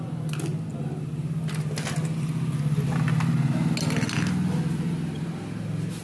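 Low engine drone, growing louder over about four seconds and fading near the end, with a few sharp clicks and clinks as plastic printer parts are handled.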